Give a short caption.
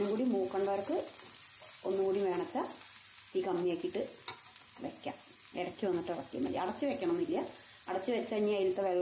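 Metal spatula stirring and scraping chopped bitter gourd around a metal kadai in repeated strokes, over a soft sizzle of frying.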